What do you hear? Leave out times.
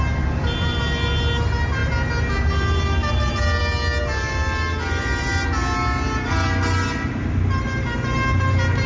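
Many tractor horns honking at once in a slow convoy: overlapping held notes at different pitches over the low running of tractor engines.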